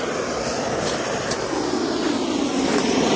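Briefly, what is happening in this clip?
A road vehicle passing by.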